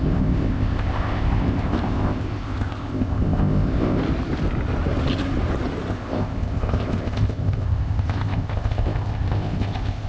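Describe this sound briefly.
A vehicle driving, its engine rumble nearly buried under heavy wind buffeting on the microphone.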